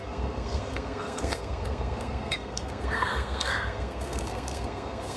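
Close-miked eating sounds: a beef huo shao flatbread with a crisp crust being bitten and chewed, with frequent small wet mouth clicks and smacks over a steady low rumble.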